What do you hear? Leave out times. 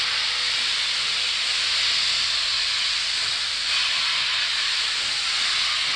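Pere Marquette 1225, a 2-8-4 Berkshire steam locomotive, moving off slowly with its cylinder cocks open: a steady loud hiss of blowing steam.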